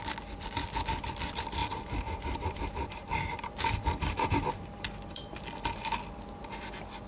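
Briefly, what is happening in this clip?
Kitchen knife cutting food on a wooden cutting board.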